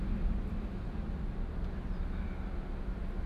Xiangshan Dist., Hsinchu City - next to the railway
next to the railway, traffic sound, Under the elevated road, The train passes by, Binaural recordings, Sony PCM D100+ Soundman OKM II